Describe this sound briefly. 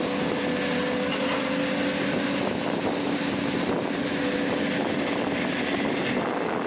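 Scrap metal shear's power unit running steadily, a constant mechanical hum with a steady low tone, with some wind buffeting the microphone.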